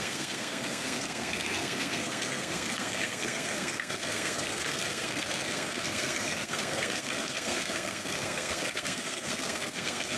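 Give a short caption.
Steady rain: an even, unbroken hiss of falling water.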